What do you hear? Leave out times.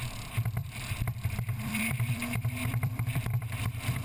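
Off-road vehicle engine driving fast on sand tracks, its pitch rising and falling several times as it revs up and eases off. Under it run a heavy low rumble and frequent knocks and rattles from the bumpy ride.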